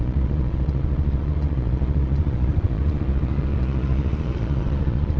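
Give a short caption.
CFMOTO 250SR's single-cylinder engine.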